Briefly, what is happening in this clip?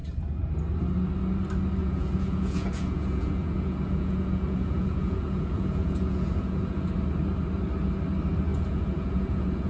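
A Keithley 4200 semiconductor parameter analyzer being switched on: a click from the power button.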